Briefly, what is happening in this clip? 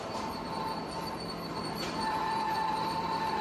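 Cutting tool squealing against a steel workpiece being turned on a vertical turret lathe: a steady high-pitched squeal that swells and fades several times over the noise of the cut.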